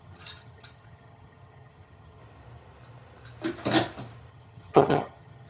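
Bags of small engine parts being handled and sorted: a few light clicks, then two louder short rustling clatters about three and a half and five seconds in, the second the loudest.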